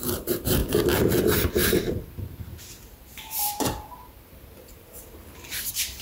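A kitchen knife slicing through a lime on a wooden cutting board: a rapid run of small rasping cuts for about two seconds, then a single knock about three and a half seconds in.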